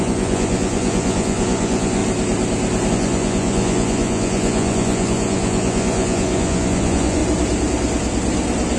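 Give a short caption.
Richpeace 64-inch multi-needle shuttle quilting machine running, its rows of needles stitching at a fast, even rhythm.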